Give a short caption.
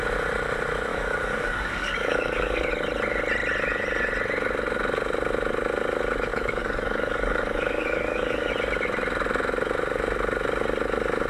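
Kart engine running steadily at high revs, heard from on board the kart.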